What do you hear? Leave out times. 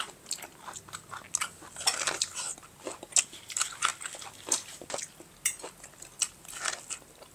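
Someone biting and chewing sweet corn.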